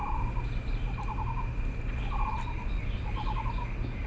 碧湖公園, Taipei City - in the Park
Frogs sound, Insects sound, Birdsong, Dogs barking, Traffic Sound